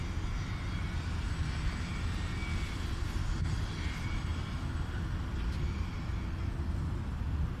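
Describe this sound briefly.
Wind buffeting a smartphone's microphone, heard as a steady, uneven low rumble with faint higher tones over it.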